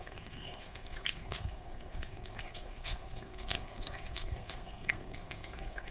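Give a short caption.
Cat licking a purée treat from a hand-held tube.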